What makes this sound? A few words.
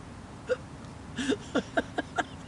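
human voice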